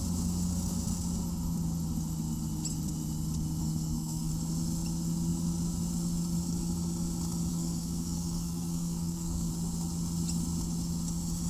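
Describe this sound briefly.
Vehicle engine running at a steady speed, a constant droning tone that barely changes pitch, over rumbling road and wind noise.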